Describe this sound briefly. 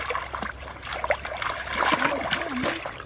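Hands and feet splashing and sloshing in shallow muddy water, with water trickling, as fish are groped for by hand.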